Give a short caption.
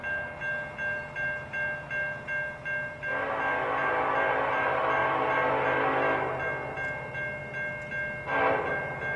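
A train's locomotive air horn sounds a grade-crossing sequence as it approaches.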